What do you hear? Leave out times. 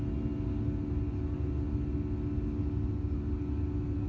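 Cabin noise of a Boeing 737-700 climbing after takeoff, heard from a seat over the wing: the CFM56 jet engines' steady drone, a low rumble with a held hum above it.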